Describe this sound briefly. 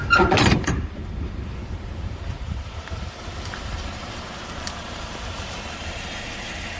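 Scattered sharp clicks and knocks from a box truck's cargo body and door latches being handled.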